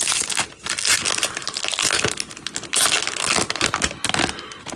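A foil booster-pack wrapper being torn open and crinkled by hand, in several irregular crackling bursts.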